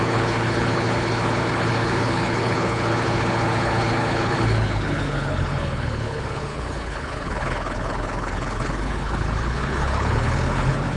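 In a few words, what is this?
tractor engine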